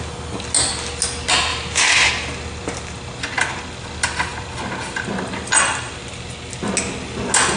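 Scattered sharp metallic clicks and taps, with a brief scrape about one and a half seconds in, as steel spacer plates are handled and fitted against the car's underbody at the rear subframe mounts.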